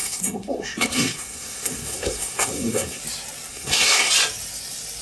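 Vegetables sizzling on a hot steel flat-top griddle, a steady hiss, while a metal spatula scrapes across the steel plate in short strokes, loudest about four seconds in as the vegetables are scooped up.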